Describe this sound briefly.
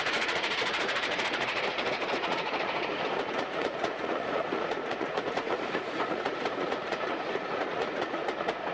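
Unrebuilt Bulleid Battle of Britain class three-cylinder Pacific No. 34072 working a passenger train past and away, with steady exhaust and the coaches' wheels clicking over the rail joints.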